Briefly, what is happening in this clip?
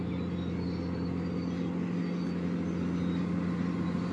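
Heavy diesel engines of construction machines running.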